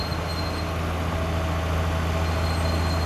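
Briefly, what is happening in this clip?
Heavy diesel earthmoving machinery running with a steady low drone.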